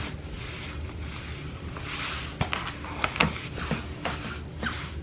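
Bare feet moving and shuffling on a wooden floor: soft rustles at first, then a string of light taps and clicks from about halfway through.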